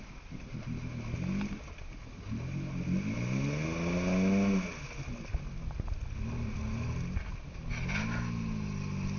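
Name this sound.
car engine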